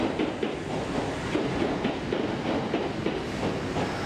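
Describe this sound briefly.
Kintetsu 5209-series electric train running through yard pointwork, its wheels clattering irregularly over rail joints and turnouts.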